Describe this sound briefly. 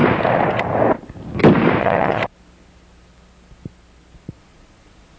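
Gunfire.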